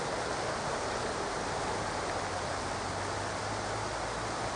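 Steady rain falling, an even hiss with no single drops standing out.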